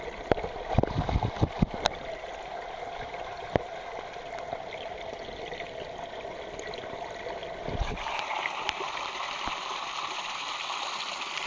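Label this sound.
waterfall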